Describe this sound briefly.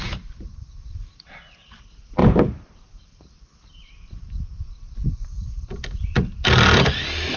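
Carpentry on a wooden floor.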